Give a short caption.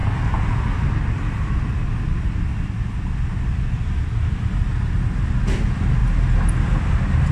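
A steady low engine rumble, with a few light metallic clicks and scrapes as a screwdriver and the alternator's rectifier plate are handled.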